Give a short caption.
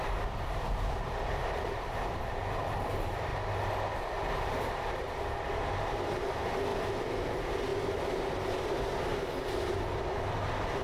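Train running steadily along the track: a continuous rumble of wheels on rails with a steady hum, unbroken throughout.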